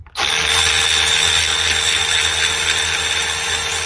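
Electric screwdriver spinning a 5 mm hex bit to back out a bolt holding the intake pipe to the supercharger. It runs steadily for almost four seconds with a motor whine, starting and stopping abruptly.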